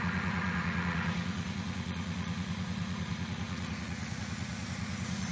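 2002 Chrysler Concorde's 2.7-litre DOHC 24-valve V6 idling rough, with a steady, fast pulsing beat. The owner puts the rough idle down to a major vacuum leak left by his own earlier disassembly, with bolts not torqued down and some left out.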